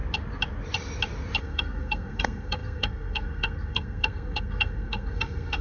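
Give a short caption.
Junghans 8-day mantel clock movement ticking at a steady, even beat as its pendulum swings, each tick a faint, sharp click from the escapement.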